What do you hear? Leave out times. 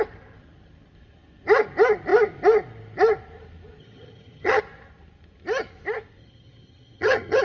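A dog barking repeatedly, in runs of several quick barks with short pauses between them.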